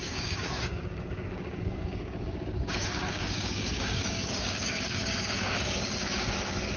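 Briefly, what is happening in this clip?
Steady hiss of spraying water.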